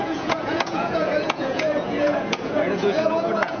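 A carp being scaled and cut against an upright fixed bonti blade: irregular sharp scraping clicks, about seven of them, as the fish is drawn across the edge. Voices chatter throughout.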